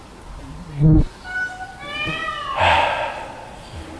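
A short, loud low voice-like sound about a second in, then a high-pitched drawn-out cry whose pitch falls near the middle.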